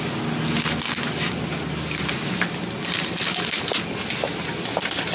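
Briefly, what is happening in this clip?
Plastic snack bag crinkling in short, irregular crackles as it is handled and puffs are taken out of it.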